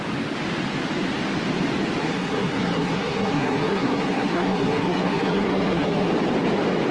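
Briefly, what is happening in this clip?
Sound of a thunderstorm.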